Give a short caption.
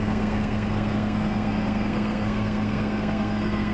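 Helicopter engine and rotor noise heard from inside the cabin in flight: a loud, steady drone with a strong low hum that does not change.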